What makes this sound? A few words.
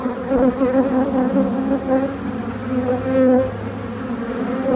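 honey bees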